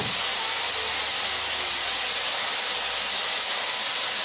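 Steady, even hiss with no distinct tone or rhythm.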